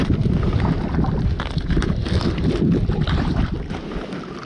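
Wind buffeting a body-worn microphone, mixed with rustling and handling noise from a fishing net and heavy clothing in a boat. There is a sharp knock about two seconds in, and the rumble eases off near the end.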